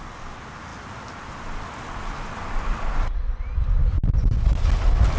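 A pickup truck towing a pressure-washing trailer drives off. After a cut about halfway, heavy low wind rumble on the microphone follows, with a single sharp click about a second later.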